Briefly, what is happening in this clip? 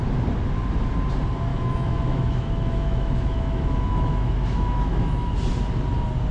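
Electric commuter train running on the SRT Red Line, heard from inside the passenger car: a steady rumble of wheels on track.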